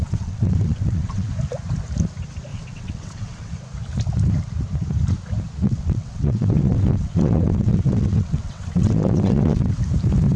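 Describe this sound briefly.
Wind buffeting the microphone: a heavy, rough rumble throughout, over the sound of water stirred by people wading in a shallow ditch.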